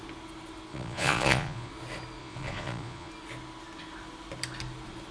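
Hands handling a white lamp cable and plastic lamp-socket parts: a short rubbing scrape about a second in, the loudest moment, then a few light clicks and taps, over a faint steady hum.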